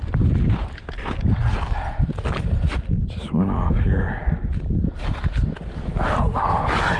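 Footsteps on snow-covered lake ice at a walking pace, with wind buffeting the microphone.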